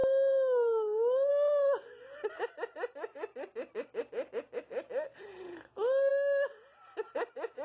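A person making a silly high-pitched vocal noise: a long falsetto wail that dips and rises, then a quick run of short rising yelps, about four or five a second, then another short wail and more yelps.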